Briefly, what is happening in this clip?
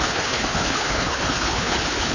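Shiraito Falls, water pouring in many thin streams over a wide rock face, making a steady, even rushing hiss.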